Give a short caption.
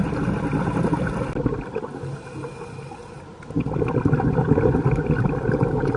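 A scuba diver breathing through a regulator underwater. A short hiss marks each inhale.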